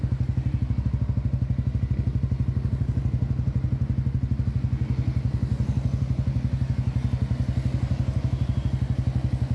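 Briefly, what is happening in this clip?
Yamaha Sniper 155's single-cylinder four-stroke engine idling steadily through an MVR1 adjustable aftermarket muffler, a rapid even low exhaust pulse with no revving.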